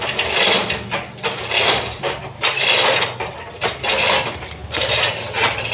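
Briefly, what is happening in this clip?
Sawmill machinery at work.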